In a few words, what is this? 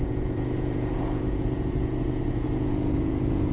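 motorcycle engine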